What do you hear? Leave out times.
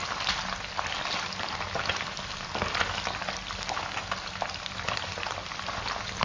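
Pre-boiled chicken pieces frying in hot oil in a non-stick wok: a steady, dense sizzle full of small crackling pops, while a silicone spatula turns the pieces.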